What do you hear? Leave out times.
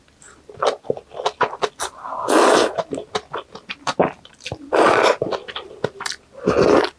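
Close-up eating sounds of mulhoe with somen noodles: steady crunchy chewing of raw seafood and vegetables, broken by several louder slurps of noodles and cold broth.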